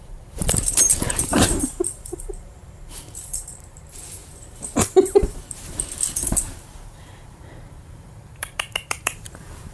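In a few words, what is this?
dog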